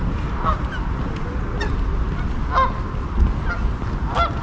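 Geese honking: a handful of short calls spaced about a second apart, over a steady low rumble.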